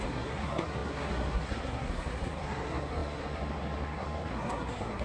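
Steady low rumble of city vehicle noise, with no separate events standing out.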